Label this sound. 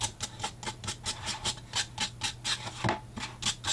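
sandpaper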